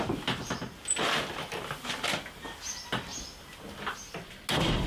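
Glazed front door being closed: handle and latch clicking and rattling several times, then a heavy thud near the end as the door shuts.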